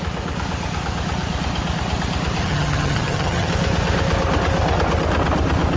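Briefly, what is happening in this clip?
Shrimp-pond paddlewheel aerators switched on and running: a steady motor drone with a fast low pulse, over the splash and churn of water.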